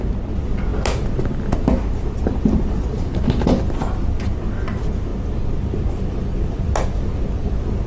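Stiff black cardboard phone-box packaging being handled: a few sharp clicks and taps as the inner tray is lifted out and turned over, the loudest a little before halfway.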